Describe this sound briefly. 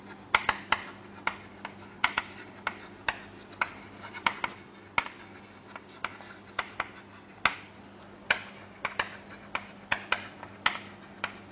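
Chalk writing on a chalkboard.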